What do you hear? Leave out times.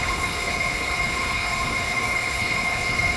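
Motor and propeller of a Depron foam model plane in flight, heard from its onboard camera: a steady, high whine that holds one pitch, over low wind rumble on the camera.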